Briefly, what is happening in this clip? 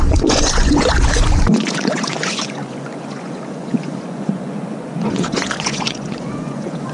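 Stingray splashing in shallow water at the water's edge.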